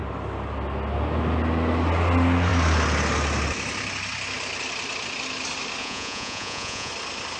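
Single-deck diesel bus engine running as the bus passes close by and pulls away: a low drone that builds to its loudest about two to two and a half seconds in, then drops off about three and a half seconds in. After that comes a steadier, hissier noise of another shuttle bus approaching.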